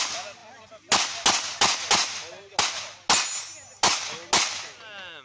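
Handgun shots on an IPSC practical shooting stage: about eleven sharp shots, mostly in quick pairs with short uneven pauses between them, each ringing on briefly. The string stops about a second before the end.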